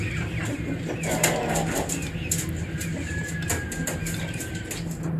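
Aseel chickens pecking feed from a steel bowl, their beaks tapping the metal in a run of quick clicks, with chicks peeping and one long, even cheep near the middle. A steady low hum runs underneath.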